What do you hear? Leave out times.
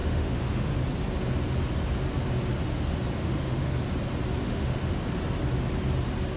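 Paint spray gun hissing with compressed air as a candy coat is sprayed onto a body panel, over the continuous low rush of the spray booth's ventilation fans.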